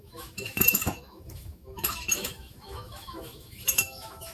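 A metal spoon clinking against small ceramic ramekins while scooping sauce, in three short groups of clinks.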